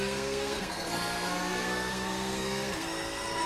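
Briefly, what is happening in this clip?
Porsche 991.1 Cup car's 3.8-litre flat-six at racing pace, heard inside the cockpit.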